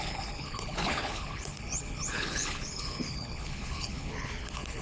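Light water splashing from a swimmer diving and surfacing in still water. About two seconds in comes a quick run of four short falling bird chirps, and a few sharp clicks occur throughout.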